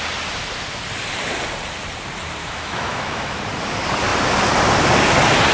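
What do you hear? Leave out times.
Surf on the seashore.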